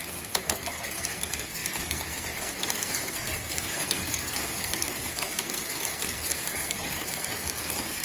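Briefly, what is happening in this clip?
Small ice pellets falling on a truck's metal hood and on the ground, making a dense, steady hiss of tiny ticks.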